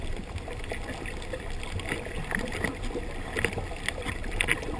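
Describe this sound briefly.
Muffled underwater ambience picked up by a GoPro Hero 2 in its sealed waterproof housing. A steady low rumble of water is dotted with scattered faint clicks and crackles.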